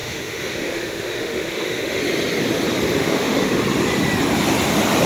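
Sea surf washing on a sandy beach, a steady rush that slowly swells louder.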